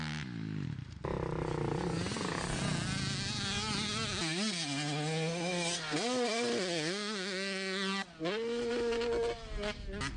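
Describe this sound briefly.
Motocross bike engines revving hard and chopping off, the pitch rising and falling again and again as the bikes accelerate and back off over jumps.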